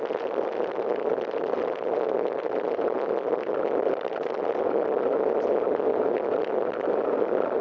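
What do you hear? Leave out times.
Steady rush of wind and tyre noise on a bike-mounted camera as the bicycle rolls along an asphalt street.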